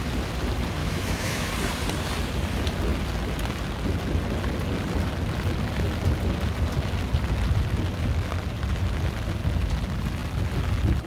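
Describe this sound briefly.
Steady rain falling, a dense hiss full of small drop ticks over a low rumble.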